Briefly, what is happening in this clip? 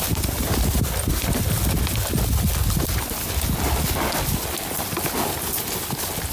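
Horses' hoofbeats over grass and sagebrush: an uneven run of soft thuds as the horses move briskly.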